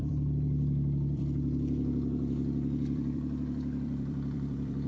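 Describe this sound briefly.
Isuzu V6 engine idling with its exhaust cut off just behind the manifolds, so it runs with no muffler or pipes.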